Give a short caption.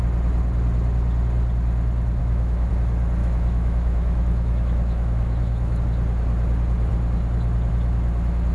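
A spits barge's diesel engine running steadily under way, a deep, even drone.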